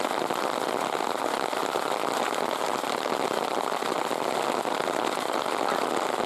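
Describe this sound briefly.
Heavy rain falling steadily: a dense, even hiss made of countless small drop impacts, loud and unbroken throughout.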